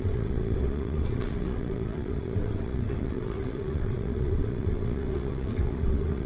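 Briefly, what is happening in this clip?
A steady low mechanical drone with an even pitch, with a few faint clicks of metal tools.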